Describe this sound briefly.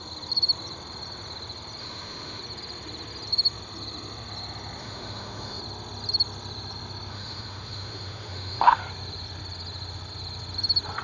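Cessna 150's four-cylinder Continental engine and propeller drone, slowly growing louder as the plane lands and rolls past.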